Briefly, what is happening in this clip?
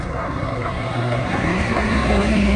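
A car passing close by on the road.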